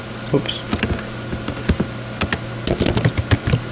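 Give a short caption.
Typing on a computer keyboard: irregular runs of keystrokes with pauses between them, over a low steady hum.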